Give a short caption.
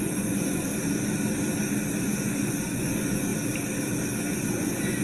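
Steady background hiss and hum of room noise, even throughout with no distinct events.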